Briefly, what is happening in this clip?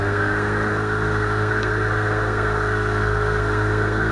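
Small outboard motor pushing an inflatable boat upriver, running steadily, its pitch dipping and rising several times as the throttle changes. The motor is still being run in.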